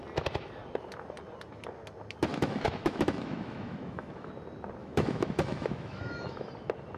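Aerial fireworks display: shells bursting in quick succession with sharp bangs and crackling, the loudest volleys about two and a half seconds in and again about five seconds in.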